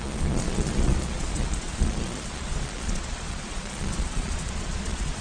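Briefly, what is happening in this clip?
Steady rain with thunder.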